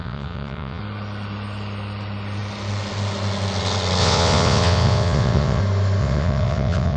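Versatile 575 four-wheel-drive tractor's Cummins diesel engine running steadily under load while pulling a tillage implement, with a steady low hum. It grows louder as the tractor passes close, loudest about three and a half to five and a half seconds in, then eases a little.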